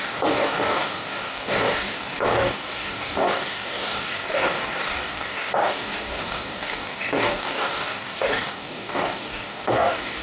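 Wooden spatula stirring and scraping thick egg keema masala in a non-stick frying pan, with short strokes against the pan about once a second, the loudest about five and a half seconds in, over a faint frying sizzle.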